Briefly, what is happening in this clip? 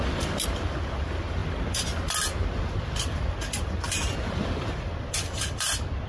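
A long-handled metal tool knocking and clinking against the walls of a folding metal firebox camp stove, in a series of sharp irregular clanks.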